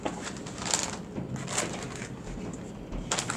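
Brown kraft paper bags rustling and crinkling as they are handled and shifted by hand, in brief scattered rustles with quieter gaps between.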